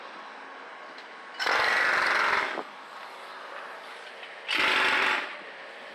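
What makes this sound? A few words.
jackhammer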